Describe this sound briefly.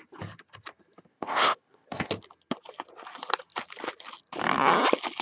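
Plastic wrap being torn off a sealed trading card box and the cardboard box opened: irregular crinkling and ripping.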